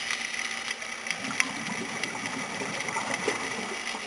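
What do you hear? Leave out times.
Muffled underwater sound of a scuba dive heard through a camera's housing: a steady hiss with a thin constant whine, with irregular swells of bubbling from a diver's regulator exhaust and a few sharp clicks.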